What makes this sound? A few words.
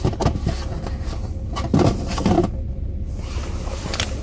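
room tone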